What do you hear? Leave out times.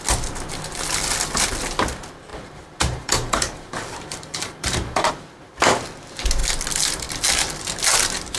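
Plastic shrink wrap and a foil trading-card pack wrapper crinkling and tearing as a card box is unwrapped and a pack is ripped open.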